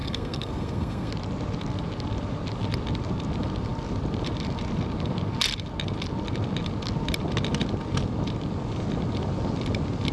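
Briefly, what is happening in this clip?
Bicycle riding on a paved path: steady wind rush on the microphone and tyre noise.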